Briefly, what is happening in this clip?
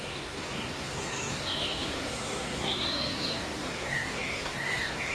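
Woodland ambience.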